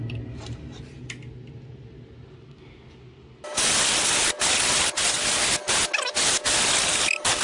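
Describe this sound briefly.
Can of compressed air blowing through its straw nozzle in loud hissing bursts with short breaks, blasting dust out of a PC case's mesh fan filter.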